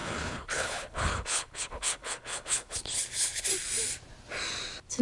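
Quick, breathy puffs and breaths right up against a microphone, about five a second, then a longer breathy hiss. A held sung note begins near the end.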